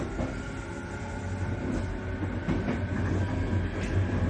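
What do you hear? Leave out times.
Electric train running, heard from inside the car: a steady low rumble with a thin whine that rises slowly in pitch, and a few clacks from the wheels on the rails.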